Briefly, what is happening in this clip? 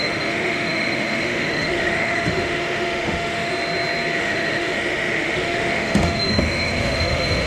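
Shark Rocket self-cleaning stick vacuum running steadily, its motor giving a constant high whine over a rushing airflow as it is pushed along the floor.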